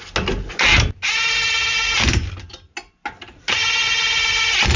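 Metabo HPT WR36DB 36V cordless 1/2-inch impact wrench hammering on a cylinder-head bolt on a low setting, in two steady bursts of about a second each, with a short pause between.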